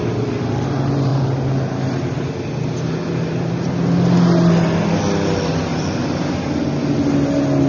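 An engine running steadily, a low hum with several pitches that rises a little about halfway through and then settles.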